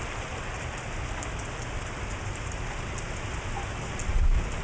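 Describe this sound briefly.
Steady rain falling, an even hiss with a light patter of drops.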